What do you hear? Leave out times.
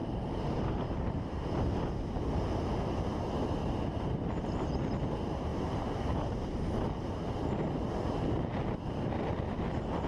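Wind rushing over the microphone, mixed with K2 Rictor skis scraping and carving over packed, groomed snow on a fast downhill run.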